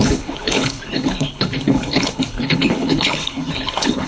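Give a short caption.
Water sloshing and splashing, with irregular knocks and clunks scattered through.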